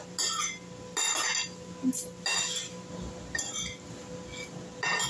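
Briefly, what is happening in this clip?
A metal spoon and fork clink against a ceramic soup bowl in several sharp, separate clinks.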